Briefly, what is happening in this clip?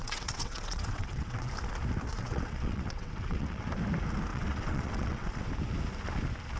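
Mountain bike descending fast on a loose gravel and stone track: tyres crunching and rattling over the stones and the bike clattering, with steady wind buffeting on the microphone.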